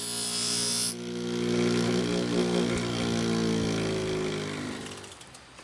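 An electric grinder's abrasive wheel grinds a coil-spring steel knife blade with a loud hiss, which stops about a second in as the blade comes off the wheel. The motor hums on, then winds down with falling pitch and goes quiet about five seconds in.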